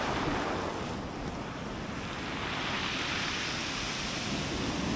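Sea surf washing in on the shore: a steady rush of breaking waves that swells a little about halfway through, with wind buffeting the microphone.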